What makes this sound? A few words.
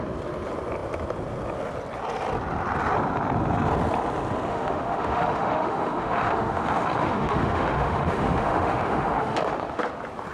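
skateboard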